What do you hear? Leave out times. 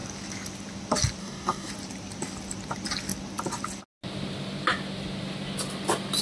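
Hands working spice-coated raw chicken pieces on a banana leaf, with faint wet squishes and taps.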